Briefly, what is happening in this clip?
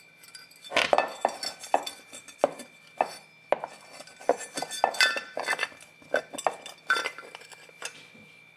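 Small metal parts of an electric drill motor clicking and clinking as they are fitted together by hand.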